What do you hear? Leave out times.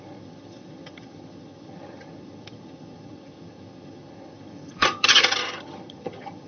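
Small plastic Mega Bloks pieces clicking against each other.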